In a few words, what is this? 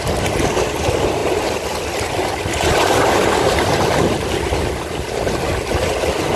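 waves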